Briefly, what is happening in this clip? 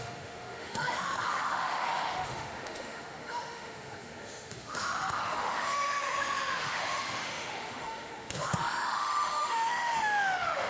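Volleyballs being hit and bouncing on a hardwood gym floor during a warm-up drill, with players' voices calling and chattering throughout.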